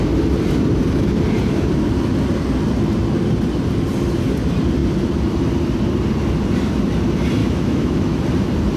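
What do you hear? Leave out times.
Eurotunnel shuttle train running through the Channel Tunnel, heard from inside a wagon: a steady low rumble with a held hum and occasional faint clicks.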